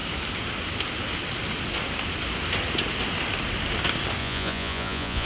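Steady, even background hiss with a few faint short ticks scattered through it.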